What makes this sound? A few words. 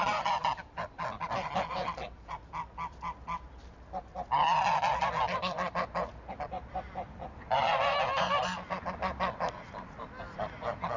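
goose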